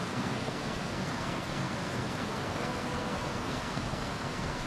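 Creek water rushing steadily, an even, unbroken hiss of flowing water.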